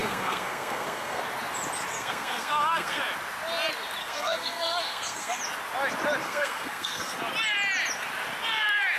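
Distant shouts of players calling out across an open football pitch: a series of short, separate calls, the loudest two near the end.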